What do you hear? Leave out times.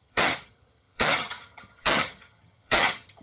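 Footsteps on a bare, debris-strewn concrete floor.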